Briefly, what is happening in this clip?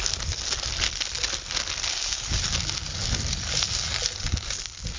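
Wood fire crackling and popping under a grill, with food sizzling in a cast-iron skillet set on the grate over it.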